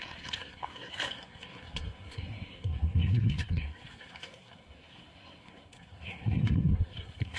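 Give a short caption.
Pond water splashing and trickling as water lily stems are pulled up and handled by people wading in the water, with three low rumbles.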